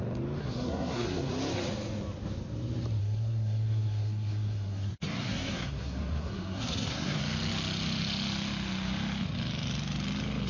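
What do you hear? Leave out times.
Lifted square-body Chevy 4x4 engine revving hard while the truck churns through deep mud and water, its pitch rising and falling over and over with the throttle, over the hiss of spraying mud.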